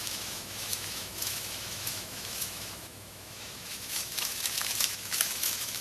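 Plastic cling film crinkling and rustling as hands lift and fold it around a slab of dough, with a cluster of sharp crackles a little past the middle.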